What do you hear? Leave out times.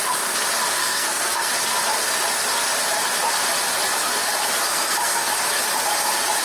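Hot water tap running steadily into a sink, with short faint scratches from a butterfly double-edge safety razor cutting through lathered stubble, stroke after stroke.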